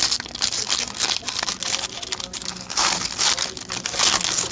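Foil hockey card pack wrapper crinkling and rustling as it is handled, along with cards sliding against each other, in irregular bursts that are loudest a little after two and a half seconds in and again at about four and a half.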